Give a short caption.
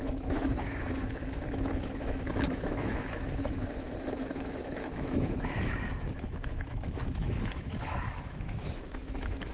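Giant Fathom 2 hardtail mountain bike rolling fast over dry dirt and rocky trail, heard from a chest-mounted camera: knobby tyre noise and wind rush on the microphone, with a steady hum and scattered clicks and rattles from stones and the bike.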